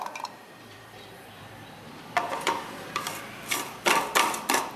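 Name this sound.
mixer grinder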